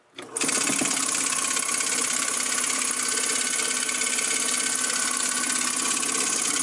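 Spex 8000 Mixer/Mill high-energy ball mill started with a click or two of its timer knob, then running: a loud, steady, dense mechanical rattle of the shaking grinding clamp and vial. It stops abruptly at the very end.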